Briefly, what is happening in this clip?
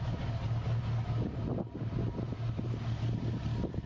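1982 Ford Bronco's 302 V8 idling steadily through true dual glasspack exhausts, with a loud, deep exhaust note.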